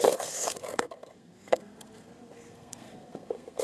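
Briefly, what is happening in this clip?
Cordless drill driving screws into a plywood floor in short bursts, about eight of them, with scraping and handling between.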